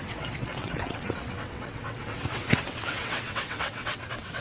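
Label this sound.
dog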